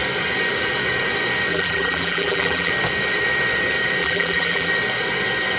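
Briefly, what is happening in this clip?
Bee vacuum running steadily, a loud rush of suction with a high steady whine, as its hose and PVC nozzle suck bees off exposed honeycomb.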